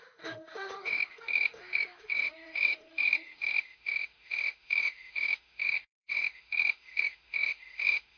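Frogs croaking in a steady rhythm, about three croaks a second, as a night-time ambience effect. The sound cuts out briefly about six seconds in.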